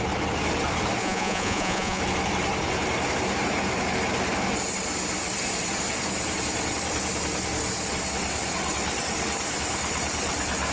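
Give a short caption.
Band sawmill running steadily, its blade cutting lengthwise through a teak log.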